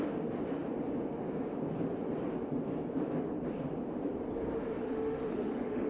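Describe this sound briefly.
Moscow Metro train running through the tunnel, heard inside the carriage as a steady loud rumble of wheels on rails.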